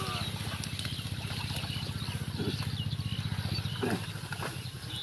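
A small engine running steadily nearby: a low, fast-pulsing drone that eases slightly about four seconds in.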